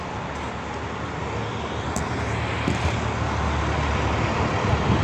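Street traffic: a vehicle's steady engine hum and road noise that grow gradually louder as it approaches.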